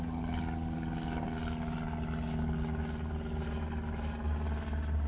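A steady engine drone with a constant low hum, its low rumble swelling about four and a half seconds in.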